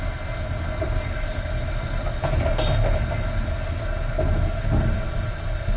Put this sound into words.
train, Moscow to Voronezh
Railway carriage, WC (toilet) interior
Moscow - Voronezh train.
passenger-train, railroad, railway, train